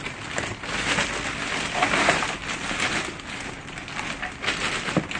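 Black plastic garbage bag rustling and crinkling as gloved hands dig through it, with irregular crackles throughout.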